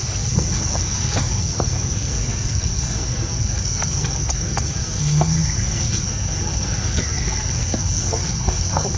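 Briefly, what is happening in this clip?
Steady, high-pitched drone of forest insects over a low, even rumble, with a few faint scattered clicks.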